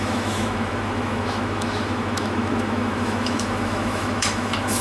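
Cookware clicking twice, sharply, while stir-fried vegetables are served into a bowl: once just after the start and louder about four and a half seconds in. The second click is followed by a soft rustle of food sliding. A steady low hum runs underneath.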